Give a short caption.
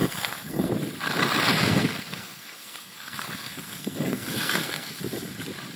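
Skis swishing through powder snow in a series of turns, with wind noise on the microphone.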